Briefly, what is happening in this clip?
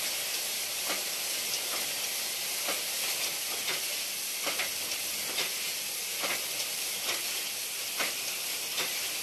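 Steady high hiss of sock-knitting machines running.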